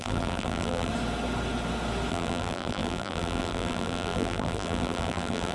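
Scattered light clicks and taps of hands and a screwdriver handling a netbook's plastic screen assembly, with a small cluster about two and a half seconds in. A steady low hum runs underneath.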